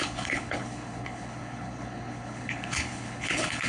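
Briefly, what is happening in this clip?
Kitchen knife scoring slits through scaled American shad on a wooden cutting board: scattered short, sharp clicks and scrapes as the blade cuts through the scaled skin and meets the board.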